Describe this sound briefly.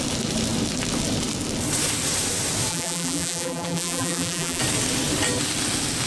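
Beef steak sizzling on a steel teppanyaki griddle.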